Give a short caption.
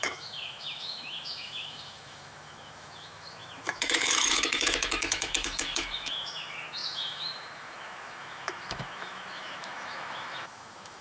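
Small birds chirping and singing in the background.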